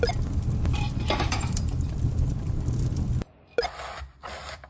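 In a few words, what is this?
knife chopping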